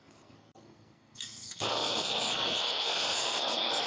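Handheld propane torch lighting: a sharp click a little over a second in, then about half a second later the flame catches and runs with a steady, loud hiss.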